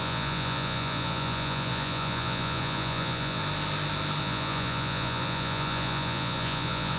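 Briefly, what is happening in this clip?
Aquarium air pump humming steadily, a constant low hum with a light hiss.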